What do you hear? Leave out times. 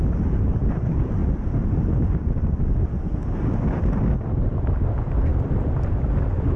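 Steady wind noise buffeting the microphone of a camera riding on a road bike at racing speed, a dense, loud rumble strongest in the lows.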